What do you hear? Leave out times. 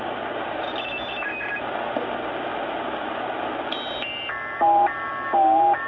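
Sangean ATS-909X2 shortwave receiver in upper sideband giving out band hiss as it is tuned up in 1 kHz steps.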